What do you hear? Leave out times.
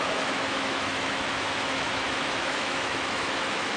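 A steady, even hiss of noise with a faint low hum beneath it, unchanging throughout, with no speech.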